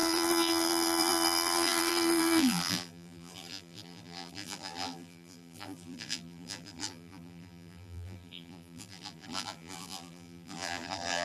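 Miniature battery-powered vacuum cleaner's tiny motor running with a steady hum and hiss, then switched off about two and a half seconds in, its pitch falling as it spins down. After that, small plastic clicks and rubbing as the hose and nozzle pieces are handled and fitted.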